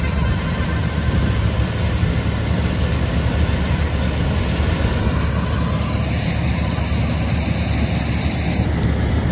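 Preet 987 combine harvester running steadily as it cuts soybeans, heard under a loud, even rushing noise with a heavy low rumble.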